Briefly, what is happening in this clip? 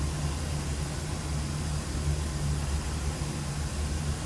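Steady low rumble of background noise, an even hum with no ticks or distinct events.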